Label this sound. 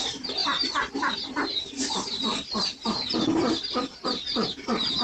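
chicken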